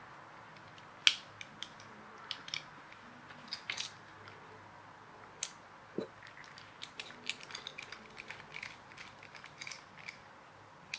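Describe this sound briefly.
Hands handling the small plastic chassis of a Nikko RC Mini Cooper toy car, its parts and wheels giving scattered light clicks and taps.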